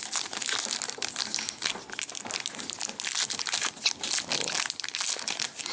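Foil wrapper of a Yu-Gi-Oh booster pack crinkling and crackling as it is torn open and handled by hand. It is a dense, continuous rustle of quick crackles.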